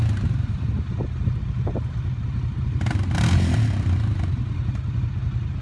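ATV engine idling with a steady low, pulsing rumble, briefly louder with some clatter about two and a half seconds in.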